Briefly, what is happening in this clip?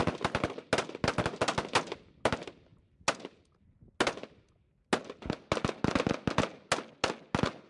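Several AR-pattern 5.56 mm service rifles firing rapidly together on a firing line, the shots overlapping into a dense volley.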